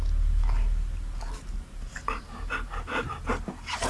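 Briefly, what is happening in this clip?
Golden retriever biting and chewing a piece of cucumber taken from a hand, with wet crunches at irregular intervals.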